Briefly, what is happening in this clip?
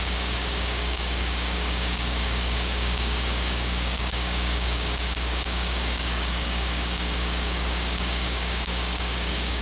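Recording noise only.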